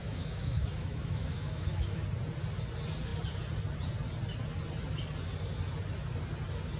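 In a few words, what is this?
animal call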